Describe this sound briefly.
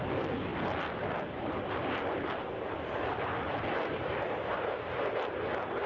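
Loud, continuous jet noise from a USAF F-16 Fighting Falcon's single jet engine as the fighter flies past in a display.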